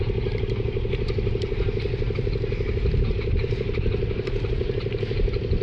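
An engine idling steadily, an even drone with a fast fine pulse that does not change, with a few light clicks over it.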